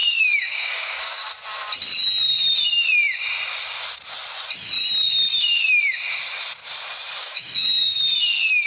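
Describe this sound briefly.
Harpy eagle calling.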